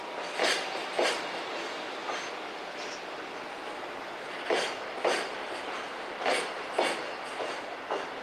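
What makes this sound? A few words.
freight train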